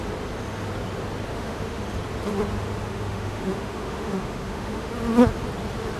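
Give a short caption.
Honey bees buzzing steadily around an open hive as a frame is lifted out for inspection, with a few brief louder buzzes.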